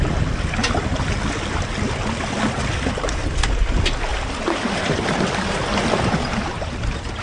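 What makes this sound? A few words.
sailboat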